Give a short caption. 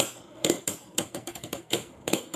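Two Beyblade spinning tops clashing in a plastic stadium.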